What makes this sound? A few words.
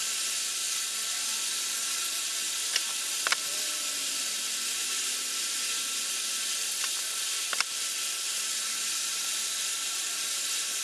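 wiping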